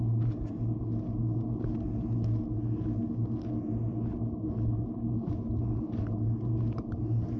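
Footsteps on a rocky dirt trail, about one step every two-thirds of a second, over a steady low hum that is the loudest part of the sound.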